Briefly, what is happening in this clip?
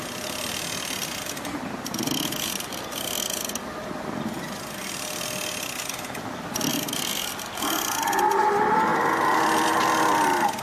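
Battery-powered walking dinosaur ride with its electric drive and leg mechanism running as it walks.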